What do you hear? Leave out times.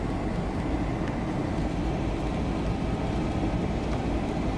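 Cabin noise of an Airbus A321 airliner on final approach: a steady rush of engine and airflow noise, with a faint high whine that comes and goes.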